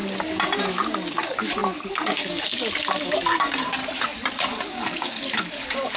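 Bowls clinking and knocking against one another and the stone basin as they are rinsed under a running tap, with water splashing and voices chattering in the background.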